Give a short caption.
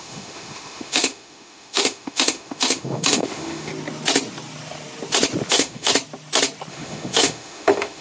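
Pneumatic brad nailer firing nails into pine boards: about fifteen sharp shots at an uneven pace, several in quick runs of two or three.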